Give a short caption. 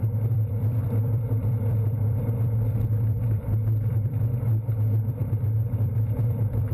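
Loud, steady low rumble picked up by a handlebar-mounted camera on a bicycle riding through city traffic, with passing cars and taxis blended in.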